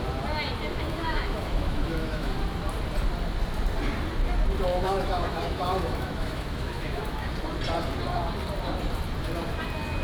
Apply a vaccination, Old military community, Many elderly people line up to play the vaccination, Binaural recordings, Sony PCM D100+ Soundman OKM II
Hsinchu City, North District, 建台街29號